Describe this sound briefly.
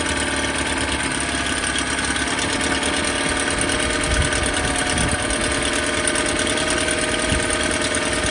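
2006 Honda 8 hp four-stroke outboard, cowl off and freshly serviced, idling steadily in a water test tank.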